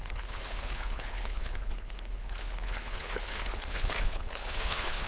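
Salt pouring from a plastic bag into the hopper of a walk-behind broadcast salt spreader: a rain-like hiss of grains rattling down, with the bag crinkling, heavier around one and a half seconds in and again near the end. A steady low rumble runs underneath.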